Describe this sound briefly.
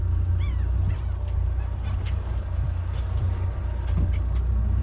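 Low steady rumble of the small trawl boat's engine running, with a few short rising-and-falling bird calls above it.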